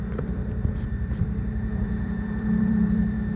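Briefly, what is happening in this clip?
A steady engine hum, the fire engine's motor and pump running to feed the foam hose lines.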